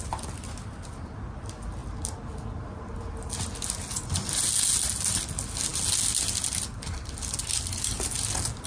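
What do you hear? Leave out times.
Tangled costume-jewelry necklaces, metal chains and beads, being picked apart by hand.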